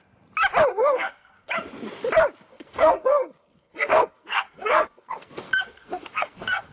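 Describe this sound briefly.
A dog barking and yipping excitedly over and over, in short calls with whines between them.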